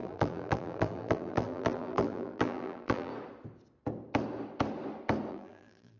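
A rubber mallet striking wooden boards, knocking a cross-lap (half-lap) joint together so it seats tight. It starts as a quick run of blows at about four a second, then slows to a handful of spaced blows, the last one about five seconds in.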